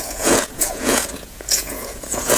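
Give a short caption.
Close-miked biting and chewing of frozen shaved-ice chunks: squeaky, crackling crunches in quick irregular succession throughout.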